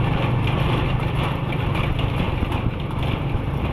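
A motor vehicle driving along: a steady low engine drone under even road noise.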